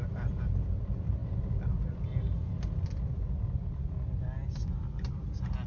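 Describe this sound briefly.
Steady low rumble of a car's engine and tyres heard from inside the cabin while driving along a street.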